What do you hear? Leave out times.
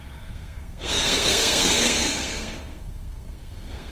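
Slow, deep breathing.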